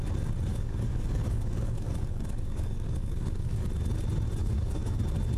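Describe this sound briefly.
Cessna 206's piston engine and propeller running steadily, heard inside the cabin as a loud, unchanging low drone, with a faint steady high tone above it.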